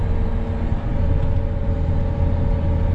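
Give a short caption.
John Deere 9R 490 articulated tractor's diesel engine running steadily under load while pulling a cultivator, heard from inside the cab.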